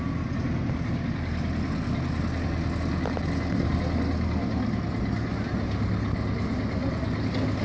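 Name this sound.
train engine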